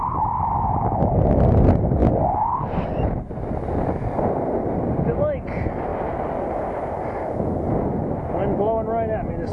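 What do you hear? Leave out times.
Wind buffeting the microphone of a head-mounted camera high on a radio tower: a loud, continuous low rumble that swells and eases.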